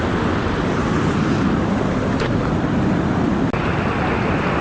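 Fast mountain river rushing over rocks, a loud, steady white-water noise. Its tone shifts slightly about three and a half seconds in.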